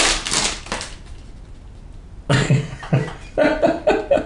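Foil trading-card pack wrapper crinkling and tearing open in the first second. After a short quiet gap, a few short, broken voice sounds come from the man.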